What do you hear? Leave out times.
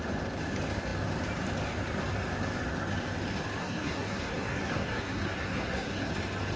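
Commercial 5-litre wet grinder running steadily: the stainless drum turns while the black grinding stones roll through the batter, giving an even rumbling grind over a motor hum.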